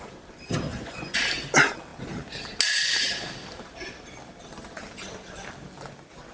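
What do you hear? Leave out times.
Effortful grunts and hard breaths through a set of arm curls on a plate-loaded preacher-curl machine, with scattered knocks and clicks from the machine.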